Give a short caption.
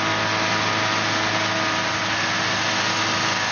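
Small engine-driven ground heater cart running steadily, blowing warm air through its duct into an aircraft engine to preheat it for a cold start. A constant low hum with an even mechanical drone over it, no changes in speed.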